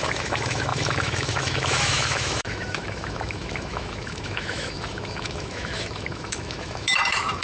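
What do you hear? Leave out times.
Beef soup boiling in a metal pot.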